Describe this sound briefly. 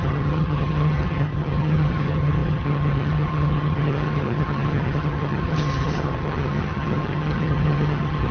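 Tractor-driven vertical feed mixer running, its auger churning a load of hay and feed, with a steady low rumble and a thin steady whine.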